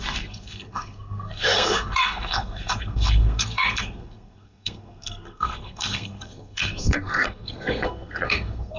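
Two people eating rice and fish curry by hand from stainless steel platters: fingers squishing and mixing wet rice against the metal, with chewing and mouth sounds in irregular bursts and clicks.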